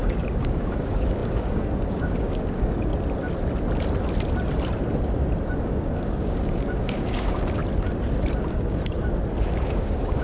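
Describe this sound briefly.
Steady rushing noise of water from a dam spillway's tailwaters, mixed with wind rumbling on the microphone, with a few brief clicks.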